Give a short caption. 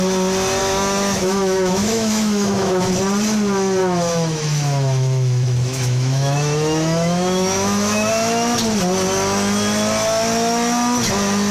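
Renault Clio Cup race car's four-cylinder engine heard from inside the cockpit under racing load.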